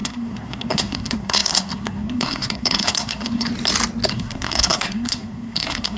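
Clay poker chips clicking against each other in short, irregular clusters as a player handles and shuffles his chip stack.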